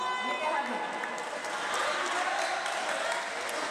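Basketball game crowd in a gym, cheering with players' voices shouting over the general noise.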